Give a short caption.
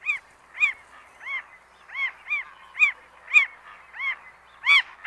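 Northern mockingbird singing.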